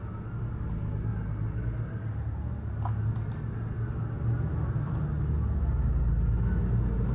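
A steady low rumble that swells about five and a half seconds in and eases off, with a few faint computer mouse clicks as the cursor works a right-click menu.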